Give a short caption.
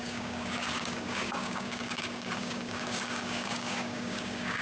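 Paper rustling and crinkling with scattered small clicks and ticks: a sticker book's sheet and backing paper being handled and stickers peeled off.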